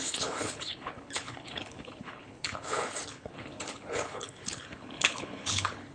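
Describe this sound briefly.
Close-up wet chewing and mouth smacks of a person eating saucy spicy instant noodles: a dense, irregular run of short wet clicks. A fork scrapes and taps on the plate as it twirls up more noodles.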